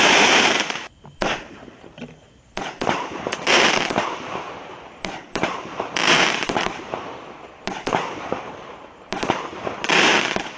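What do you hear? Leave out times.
Spook Fireworks Sonic Attack 16-shot barrage cake firing.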